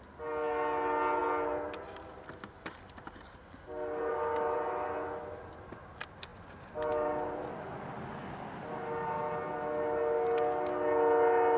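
Union Pacific locomotive's multi-tone air horn sounding the grade-crossing signal: two long blasts, a short one, then a final long blast that is the loudest, warning road traffic at the crossing.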